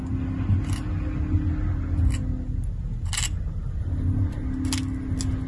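Small tortoise biting and scraping at a cuttlebone with its beak: irregular sharp, crunchy clicks, about five louder ones spread through. A faint steady hum sits underneath and drops out for about a second midway.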